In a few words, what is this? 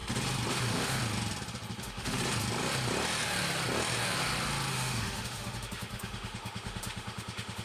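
motorcycle engine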